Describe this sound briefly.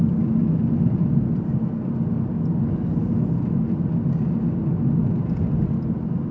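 Steady road and tyre noise heard inside the cabin of a 2014 Toyota Prius V cruising at about 32 mph. It is a low, even noise that eases off slightly over the stretch. The hybrid is running on its battery with the petrol engine off.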